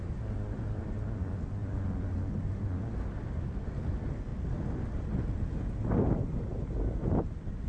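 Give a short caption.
Wind rushing over the microphone of a camera on a moving vehicle, over a steady low road and engine rumble.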